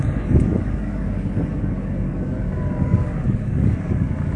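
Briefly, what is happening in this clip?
Compact tractor engine running steadily under load as it tows a sugarcane planter over tilled soil, with an uneven low rumble.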